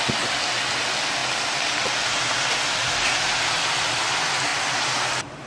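Turkey and a heap of fresh greens sizzling steadily in a cast iron skillet, with a few small spatter ticks. Near the end the sizzle suddenly drops and turns muffled as a glass lid goes on the pan to steam the greens.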